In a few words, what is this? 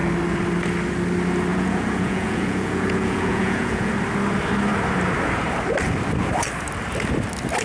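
golf club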